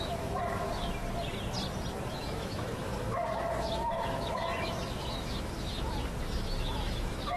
Rue Leconte De Lisle, Réunion - 20200217 104728-105854 CILAOS, tourisme par hélicoptère
3 TYPES D'HÉLICOS DIFFÉRENTS À LA SUITE CILAOS, ÎLE DE LA RÉUNION.